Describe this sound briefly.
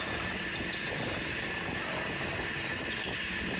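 Steady rumbling hiss of a large gym during an indoor volleyball rally.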